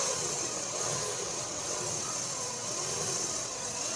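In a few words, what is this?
traffic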